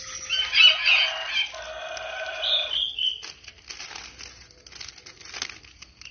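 A rooster crows once, one long call in the first two seconds. In the last two seconds a clear plastic bag crinkles as it is handled.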